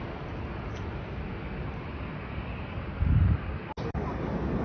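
Jet aircraft at an airport, a steady rushing engine noise. A short low-pitched swell comes about three seconds in, and the sound drops out twice for an instant just after.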